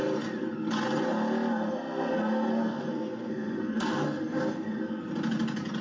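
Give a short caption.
Indian Scout Bobber's V-twin engine, fitted with a Freedom Performance Radical Radius exhaust, running and being revved.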